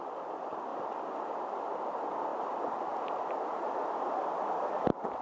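Fast, shallow river riffles rushing steadily. A single short click comes about four and a half seconds in.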